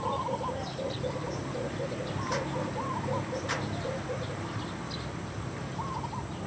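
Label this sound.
bird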